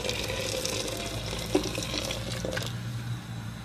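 Hot water pouring in a steady stream into a stainless steel pressure-cooker pot over raw beef strips, tapering off near the end, with a light knock about halfway through.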